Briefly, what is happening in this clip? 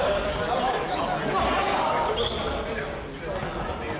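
Basketball game on a hardwood court: the ball bounces, sneakers give a few short high squeaks, and players call out, all echoing in a large gym hall.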